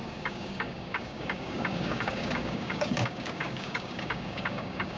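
Turn signal clicking at about three ticks a second inside a semi truck's cab, over the truck's steady engine and road noise. A louder, brief falling sweep comes about three seconds in.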